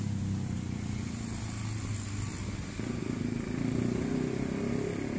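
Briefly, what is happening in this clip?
Motorcycle traffic passing on a road: small motorcycle engines running by.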